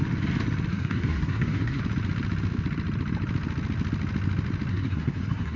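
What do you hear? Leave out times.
Single-cylinder diesel engine of a two-wheel power tiller running steadily with a fast, even knocking beat while it hauls a loaded trailer through soft paddy ground.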